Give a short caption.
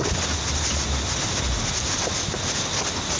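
Light clicks and taps of small metal parts and tools being handled as the solenoid valves of a truck gearbox's pneumatic air shifter are refitted.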